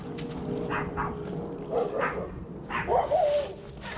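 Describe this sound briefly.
A dog barking and yipping in short, irregular bursts.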